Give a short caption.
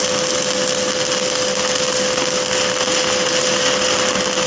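Stick-welding arc from a 1/8 inch 6013 electrode running a continuous horizontal bead: a steady crackling sizzle with a constant hum beneath it.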